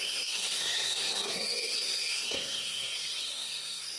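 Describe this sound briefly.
Several radio-controlled semi-truck models racing, their electric motors whining together in several overlapping high tones that rise and fall in pitch as they speed up and slow through the turns.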